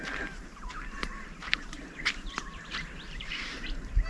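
Wild birds chirping at dawn: many short chirps and whistles from several birds, overlapping, over the faint hush of open air.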